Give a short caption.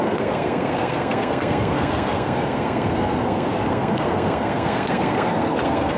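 Wind-ruffled water lapping steadily.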